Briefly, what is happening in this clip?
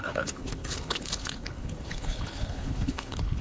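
Scattered clicks and rustles of hands handling fishing tackle, and a few steps on a gravel and shell bank, over a steady low rumble of wind on the microphone.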